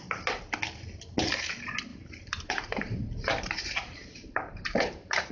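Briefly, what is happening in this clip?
A spoon scraping and tapping in a plastic bowl as raw mutton pieces are stirred through ginger-garlic paste and ground spices.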